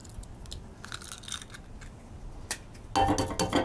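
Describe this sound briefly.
Eggs cracked one after another on the rim of a ceramic bowl.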